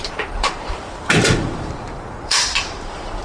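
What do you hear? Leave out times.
Kalashnikov rifle firing single shots.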